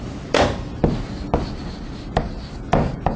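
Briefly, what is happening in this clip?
Chalk writing on a blackboard: a faint series of about seven short, sharp taps and scratches as the letters are put down.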